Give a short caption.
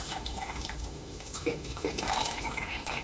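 Water poured in a thin stream from a plastic citrus juicer's spout into a glass, heard as a faint trickle with scattered drips.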